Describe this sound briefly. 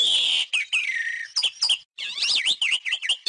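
Asian pied starling (jalak suren) singing continuously and vigorously: a dense, varied run of clear whistles, sliding notes, rattling chatter and squawks with hardly a pause.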